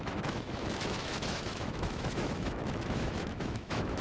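Wind buffeting the microphone of a helmet-mounted camera on a moving bicycle: a loud, steady rush of noise with a brief dip near the end.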